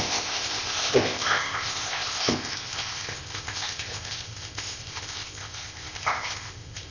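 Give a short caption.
Aluminium foil crinkling and crackling as it is folded and pressed around a whole fish to make a parcel.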